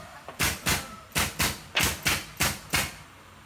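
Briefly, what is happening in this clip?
Pneumatic nail gun firing nails into wooden pallet slats: about ten sharp cracks in quick runs, a pause.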